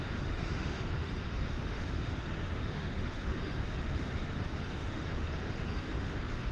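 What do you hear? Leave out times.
Steady hiss and low rumble with no distinct events, with two faint steady high tones running through it.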